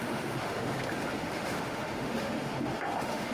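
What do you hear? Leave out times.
Steady splashing and running water in a shallow hatchery raceway, stirred by people wading and working a seine net and dip baskets among trout fingerlings.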